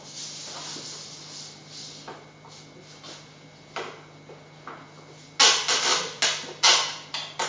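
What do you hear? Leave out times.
Handling noises as a cake tier and its board are set onto a stacked cake on a turntable: scattered light clicks and knocks with soft rustling.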